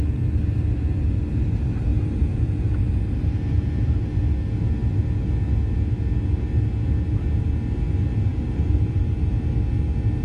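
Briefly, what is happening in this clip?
Boeing 737's jet engines running at high thrust with rushing airflow, heard inside the cabin as the airliner lifts off and climbs: a steady, loud, low rumble with a faint steady hum on top.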